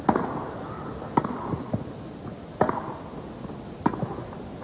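Tennis rally: rackets striking the ball four times, sharp hits a little over a second apart as the two players trade groundstrokes.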